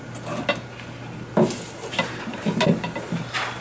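Light wooden clicks and knocks, four or five spread over a few seconds with the loudest about three seconds in, as a wooden tapestry needle is passed through the warp of a wooden frame loom. A faint steady low hum runs underneath.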